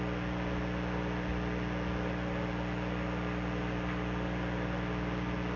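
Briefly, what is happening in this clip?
Steady electrical hum made of several fixed, unchanging tones, with nothing else happening.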